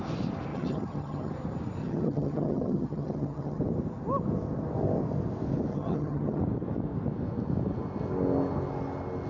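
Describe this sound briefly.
Radio-controlled model jet's turbine engine running, a rushing noise with a thin high whine on top.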